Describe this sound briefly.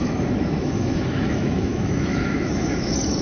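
Steady outdoor ambience with a low rumble like distant traffic, and faint, brief high chirps of small birds here and there.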